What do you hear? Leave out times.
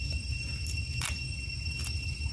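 Scattered light clicks and clinks of hands handling fried tarantulas on a cast-iron plate, over a faint steady high-pitched whine.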